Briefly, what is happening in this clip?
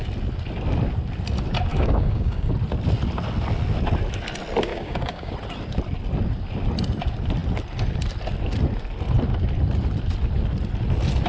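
Wind buffeting the microphone of a mountain bike riding fast down a dirt forest trail, over the rumble of the tyres rolling on the ground, with frequent short knocks and rattles as the bike goes over bumps.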